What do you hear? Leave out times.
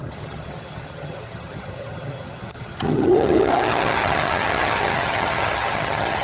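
Large horizontal bandsaw mill cutting lengthwise through a giant hardwood log: a steady hissing rush of the blade in the wood.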